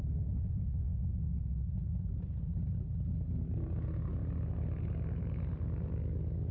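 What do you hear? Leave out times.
Motorcycle engine running under way, a steady low rumble with wind and road noise.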